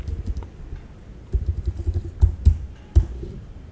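Typing on a computer keyboard: a string of irregular keystrokes, most of them bunched from about a second and a half to three and a half seconds in.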